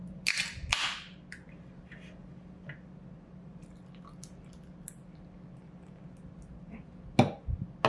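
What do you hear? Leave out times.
Beer can and glass being handled on a tabletop.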